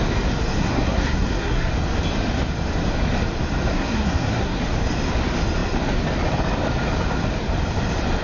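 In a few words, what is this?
freight train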